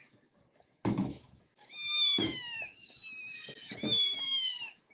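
Kittens meowing: two long, high calls that fall in pitch, with a thump about half a second in and a few soft knocks as they tussle on a wooden floor.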